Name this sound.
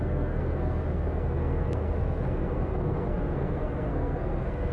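rumble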